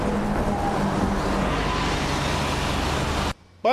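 San Francisco Muni city bus passing close by, its engine running with a steady low rumble over road and traffic noise. The sound cuts off suddenly about three and a half seconds in.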